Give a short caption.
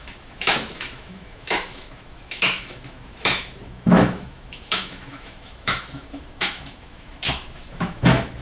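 Hands handling trading cards: a string of sharp, irregular clicks and taps as cards are flicked, squared and set down.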